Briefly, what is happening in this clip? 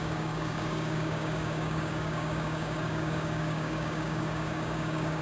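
Microwave oven running: a steady hum from its transformer and cooling fan.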